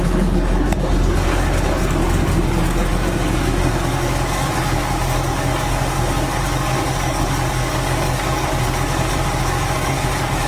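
1984 Chevy C10's carbureted V8 idling steadily as it warms up. Its exhaust runs through mufflers that the owner calls trash.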